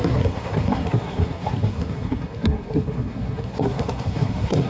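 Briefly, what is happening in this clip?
Water splashing and lapping against the hull of a pedal boat under way, in many small irregular splashes.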